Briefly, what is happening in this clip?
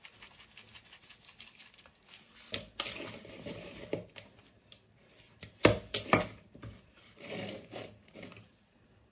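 Kitchen handling: light shaking, clicks and knocks of a bowl, bottle and pan.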